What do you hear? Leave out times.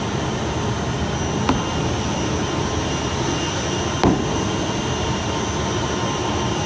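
Steady whooshing drone of an industrial blower.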